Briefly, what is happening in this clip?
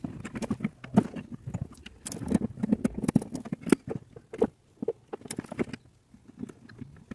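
Metal hand tools and parts clinking, knocking and scraping by hand in a car engine bay, as irregular sharp clicks with a couple of longer scraping stretches.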